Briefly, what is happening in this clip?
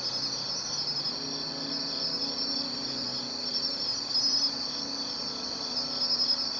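Crickets chirping in a steady, high-pitched night chorus.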